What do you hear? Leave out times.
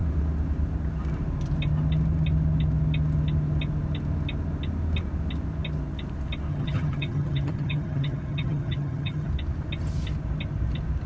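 Volvo FH 500 truck's 13-litre straight-six diesel engine running at steady low revs, heard from inside the cab.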